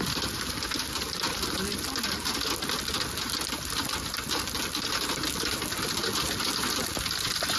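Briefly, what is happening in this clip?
Hail and rain drumming on the body of a car, a dense rattle of small impacts.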